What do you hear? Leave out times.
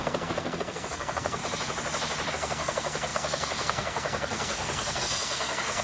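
Close-up helicopter with its rotor blades beating in a fast, even rhythm.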